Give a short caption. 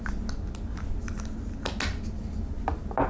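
Fingertips patting and rubbing primer onto facial skin close to the microphone: a scatter of soft clicks and small scrapes.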